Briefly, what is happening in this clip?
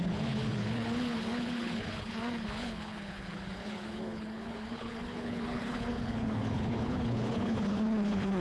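A small drone's electric motors and propellers whining in flight, their pitch wavering up and down as the throttle changes, over a hiss of rushing air.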